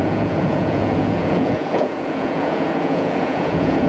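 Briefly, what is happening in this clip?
Passenger train running at speed, heard from inside the carriage.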